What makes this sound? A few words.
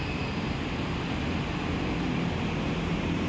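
monorail train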